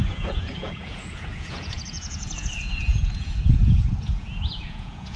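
Songbirds calling: a fast high trill about two seconds in and again near the end, with a few short whistled calls between. A steady low rumble lies underneath, and there is a single sharp knock just after the start.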